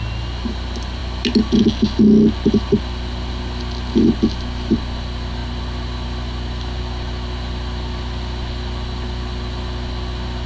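Hard drive with spinning platters running with a steady hum, with a short run of low knocks and a sharp click about a second in and a few more knocks a few seconds later. Disks spinning but the drive not accessible: the symptom of disk firmware corruption.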